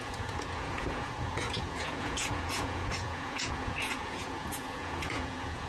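Table eating sounds: scattered light clicks of spoons against plastic plates and of seafood shells, mixed with chewing, with two sharper clicks near the end.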